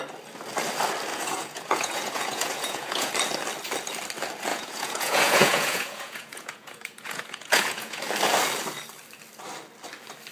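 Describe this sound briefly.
Irregular clattering, clinking and rustling as a ceramic bowl and other things are handled on a table, in bursts with several sharp knocks.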